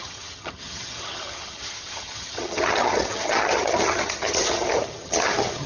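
Sheets of paper rustling as manuscript pages are turned and shuffled on a wooden table: a run of loud, rustling bursts starting about two and a half seconds in and lasting about three seconds, after a faint click about half a second in.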